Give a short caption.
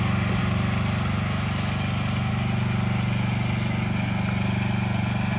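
Riding lawn tractor's engine running steadily with the mower blade disengaged, as the tractor drives itself along its path; the sound grows gradually fainter as it moves away.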